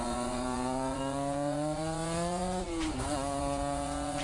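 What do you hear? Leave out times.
A Kawasaki Ninja 150's two-stroke single-cylinder engine under acceleration.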